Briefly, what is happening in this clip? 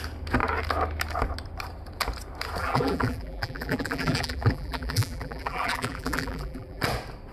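Handling noise of a Sony ILCE-QX1 lens-style camera and its ADP-FSK1 articulating mount: repeated hard clicks and clacks of plastic and metal parts being fitted, turned and locked by hand.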